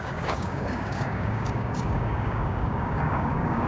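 Steady outdoor background noise with a low rumble, rising slightly, and a faint tap about half a second in.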